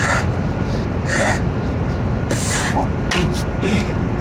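A man breathing hard during burpees, with three forceful exhalations about a second apart. A single sharp tap comes a little after three seconds in, likely a hand or foot meeting the concrete.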